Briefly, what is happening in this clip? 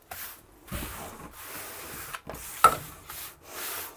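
Hand trowel scraping and smoothing a wet mortar bed on a subfloor, in irregular rubbing strokes.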